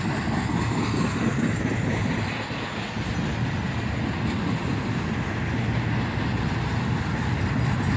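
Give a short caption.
CSX intermodal freight train passing, double-stack container well cars rolling by with a steady rumble and clatter of wheels on rail.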